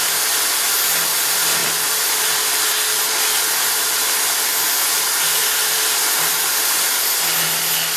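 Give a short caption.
Clicks and knocks of wooden lathe parts and a threaded rod being handled and fitted.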